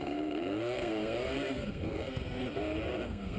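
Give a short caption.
Dirt bike engine revving hard and easing off again and again as it is ridden around a motocross track, the pitch climbing and dropping with each throttle change and gear shift. Heard from the rider's helmet.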